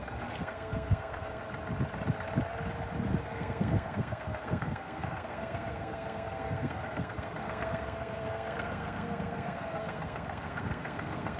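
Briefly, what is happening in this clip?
Fordson Dexta tractor engine running as the tractor is driven around, its speed wavering up and down. It is newly revived, its first run in thirty years.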